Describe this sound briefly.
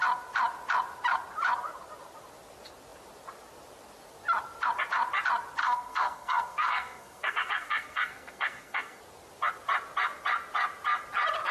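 Turkeys gobbling.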